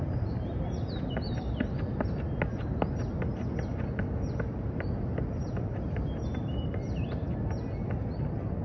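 Songbirds chirping, short high downward-sliding notes about twice a second, over a steady low city rumble. A quick run of sharp taps stands out between about one and four seconds in.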